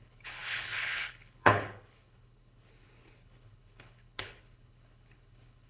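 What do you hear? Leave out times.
Handling noise on a workbench.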